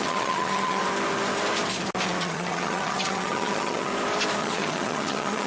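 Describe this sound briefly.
Old Opel rally car's engine heard from inside the cabin, running hard at high revs under load on a gravel stage.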